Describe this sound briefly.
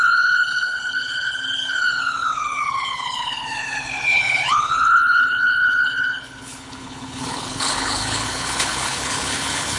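Fire engine siren wailing.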